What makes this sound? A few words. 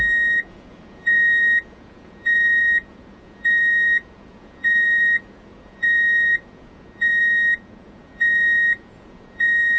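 reverse beeper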